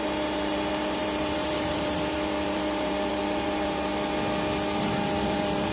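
PowRyte 3800R electric pressure washer running under load with the trigger held: a steady motor-and-pump hum over the hiss of water spraying from the 40-degree tip.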